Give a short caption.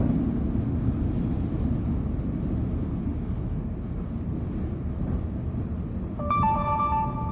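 Interior rumble of a CTA 2600-series rapid-transit car running on the rails at speed.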